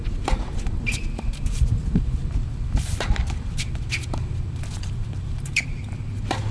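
Tennis ball struck by rackets and bouncing on a hard court during a rally: sharp pops every second or so, over a steady low hum. A few short squeaks. A loud burst near the end.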